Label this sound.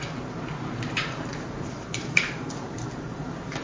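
cord handling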